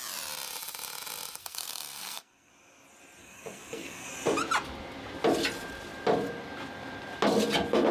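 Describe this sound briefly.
MIG welding arc running on aluminium tube seams, crackling and buzzing in welding runs that stop and start.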